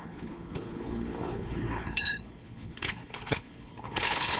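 Hydraulic trolley jack being lowered from under a car's rear hub: a low steady rumble, then a ringing metallic clink a little over two seconds in, a few knocks, and a short hissing scrape near the end.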